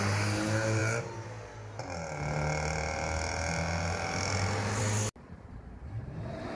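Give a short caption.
Classic cars driving past one after another, their engines revving and rising in pitch as each pulls away, the sound broken off by several abrupt cuts.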